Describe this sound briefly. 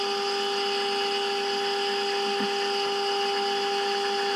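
Clinks and knocks of metal parts being handled and adjusted on a small metalworking machine.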